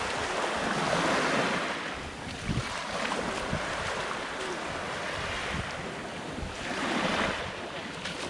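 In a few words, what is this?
ocean waves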